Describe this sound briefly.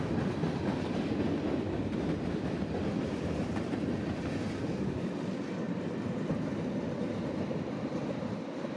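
Long mixed freight train of tank cars, boxcars and covered hoppers rolling past close by: a steady rumble of steel wheels on the rails with many repeated clicks.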